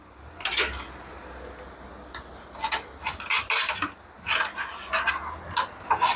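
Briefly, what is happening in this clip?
Small clicks, taps and light metallic rattles of electrical wires and tools being handled, over a low steady hum.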